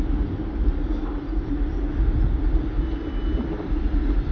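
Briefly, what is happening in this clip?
Steady low rumble of a moving vehicle.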